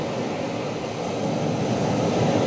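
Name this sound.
background noise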